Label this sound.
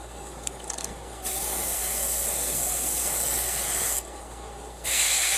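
airbrush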